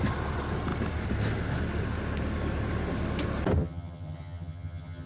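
Small boat's outboard motor running steadily with a low drone and water hiss, dropping sharply to a quieter running about four seconds in.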